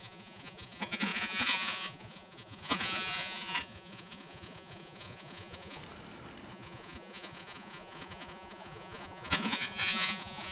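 Steady hiss from the Gozney Dome pizza oven's flame, broken by loud bursts of rushing, scraping noise: about a second in, again around three seconds in, and near the end as a metal pizza peel goes in at the oven's mouth.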